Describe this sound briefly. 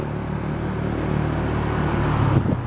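Vehicle engine running steadily under wind and road noise while travelling.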